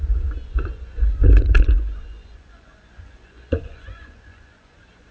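Low rumble on the camera's microphone with three sharp knocks, the last about three and a half seconds in, over faint crowd chatter.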